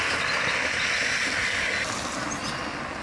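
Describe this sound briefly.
Cars driving through a flooded ford, their tyres throwing up sheets of spray over a low engine sound and wind on the microphone. The splashing swells several times, and the sound changes abruptly between crossings.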